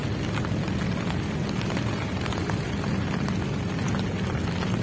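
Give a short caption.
Steady rain falling on wet pavement: an even hiss with faint scattered drop ticks.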